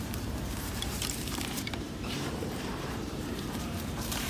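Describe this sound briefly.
Dry red dirt and small clods rustling and crumbling through a hand in a few soft bursts, with small sharp clicks of grit and pebbles, over a steady low background noise.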